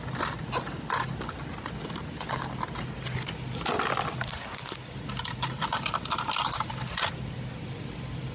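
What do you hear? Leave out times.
Cardboard toy box and packaging handled as a toy truck is worked out of it: scattered clicks, scrapes and crinkling.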